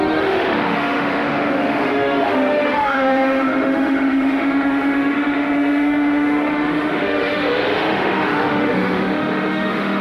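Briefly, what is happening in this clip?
Several stock car engines racing together, their notes rising and falling and crossing each other as the cars rev and pass.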